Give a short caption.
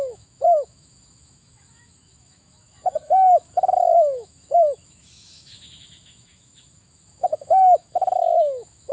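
Spotted dove cooing: a phrase of three or four low coos.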